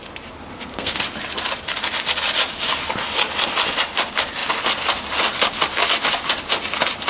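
A cat shredding a crumpled piece of paper with its teeth and claws: rapid crinkling and tearing that starts about half a second in.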